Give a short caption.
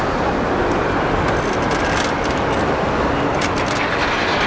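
Airbus A350-900's Rolls-Royce Trent XWB jet engines running as the airliner taxis, a steady rushing roar.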